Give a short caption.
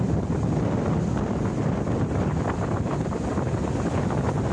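Wind buffeting the microphone over rough surf breaking against shoreline rock boulders.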